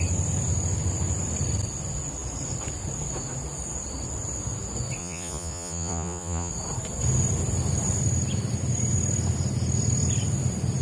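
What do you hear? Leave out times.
Steady high-pitched drone of insects along a tropical riverbank.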